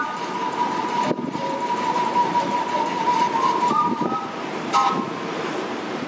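Steam whistles of the paddle steamer De Majesteit: one long held note for about three seconds, then a few short higher notes around three and a half and four and a half seconds in, over a steady rush of wind and water.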